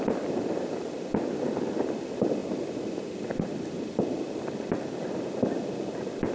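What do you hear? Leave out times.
Distant fireworks display.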